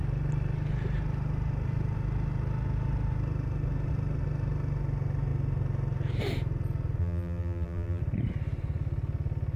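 Motorcycle engine running steadily at low revs while the bike rolls slowly along, a low, even pulsing drone.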